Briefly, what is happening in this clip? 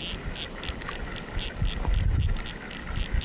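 Spinning fishing reel being cranked, its gears clicking in a fast, even rhythm.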